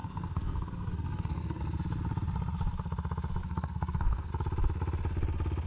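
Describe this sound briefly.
Sport quad bike's engine idling steadily while the quad stands still.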